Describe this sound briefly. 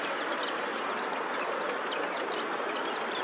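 Dense chorus of many small birds calling at once: a steady mass of overlapping chirps, full of quick, short, falling high notes.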